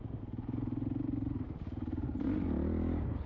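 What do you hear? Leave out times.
Single-cylinder enduro motorcycle engine heard from on the bike, running under constantly changing throttle over rough ground.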